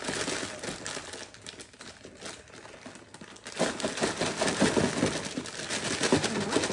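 Clear plastic bag of animal crackers crinkling and crackling as it is handled and the crackers are tipped into a container. The crinkling eases off in the middle and grows louder again about three seconds in.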